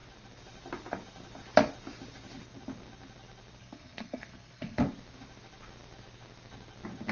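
Handling noise around plastic snake tubs: scattered light knocks and clicks, the sharpest about one and a half seconds in, over a low steady hum.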